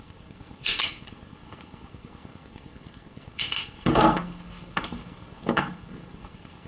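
Self-adjusting wire stripper snapping shut on thin wire ends: a quick double click about half a second in, and more clicks about three and a half seconds in. A dull knock follows as the tool is set down on the workbench, then a few lighter clicks.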